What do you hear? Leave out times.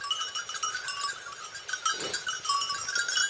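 Small collar bells on a pack of Porcelaine hounds jingling without pause as the dogs search for a hare's scent.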